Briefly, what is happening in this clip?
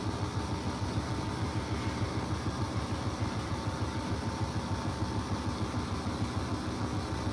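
Steady low mechanical rumble with a faint steady hum.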